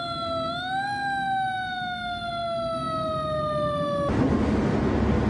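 Fire engine siren: one wailing tone that rises, then slowly falls in pitch for about three seconds, and cuts off suddenly a little over three and a half seconds in. A loud, steady rushing noise follows, from a fast boat running through water with spray.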